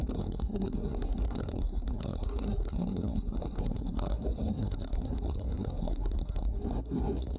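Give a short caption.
Steady wind rush buffeting a bicycle-mounted camera's microphone while riding at race speed in a pack, with a thin steady high whine over it.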